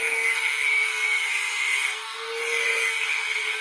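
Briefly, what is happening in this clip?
Small battery-powered toy's electric motor and plastic gears whirring, loud and continuous.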